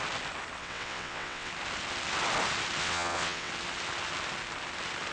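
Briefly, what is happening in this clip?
Airflow rushing over the onboard camera of a Raptor model plane in flight: a dense, rain-like hiss that swells briefly a few times as the plane manoeuvres.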